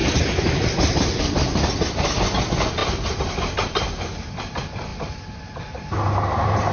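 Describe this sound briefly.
Trains passing on the line. First a freight train's wheels clatter along the rails.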